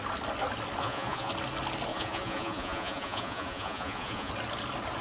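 Water running and trickling steadily over a Desert Fox spiral gold wheel as it turns, spraying from the feed tube and spilling off the wheel's edge into the tailings tray, with a faint low hum underneath.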